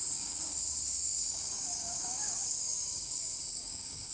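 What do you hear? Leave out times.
Steady, high-pitched drone of an insect chorus, with faint murmur of people's voices underneath.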